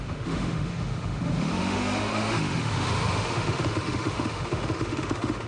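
Dirt bike engine running as the bike rides up. Its pitch rises about one and a half seconds in, then drops back to a lower, uneven putter.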